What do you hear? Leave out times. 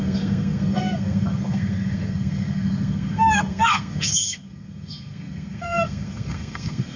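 Baby macaque crying.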